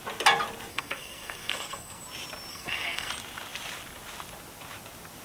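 Handling noise from PVC pipe and fittings being worked by hand: a sharp knock a little under half a second in, then faint scrapes and rustling.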